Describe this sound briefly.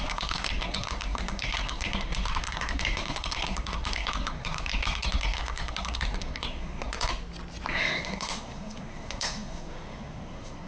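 Fast typing on a Tofu 60 mechanical keyboard with lubed, filmed Everglide Dark Jade tactile switches, a brass plate and PBT OEM blank keycaps.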